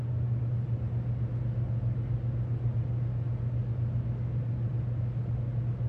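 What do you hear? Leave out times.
Loud, steady hum of a Northern traction elevator's cab ventilation fan, over the low rumble of the car travelling up the shaft, heard from inside the cab.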